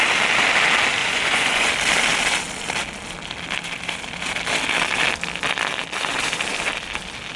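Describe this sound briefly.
Continuous crackling and crunching of icy snow and slush on a road surface, with irregular sharper cracks and a few short lulls.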